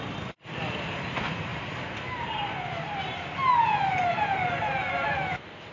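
Police vehicle siren sounding a run of repeated falling sweeps over street noise, starting about two seconds in and cutting off suddenly shortly before the end.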